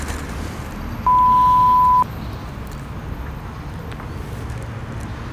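A single pure, steady beep lasting about a second, about a second in: the edited-in bleep tone used to censor swearing on television. Under it runs a low rumble of outdoor traffic.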